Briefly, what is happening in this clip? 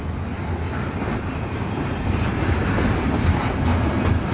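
Freight train of double-stack container well cars rolling past: steady rumble and rattle of steel wheels on the rails.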